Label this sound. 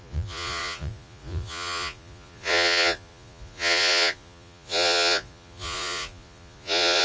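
barn owl chick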